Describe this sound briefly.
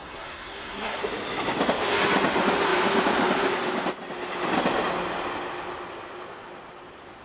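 JR West 115-series electric multiple unit passing close by.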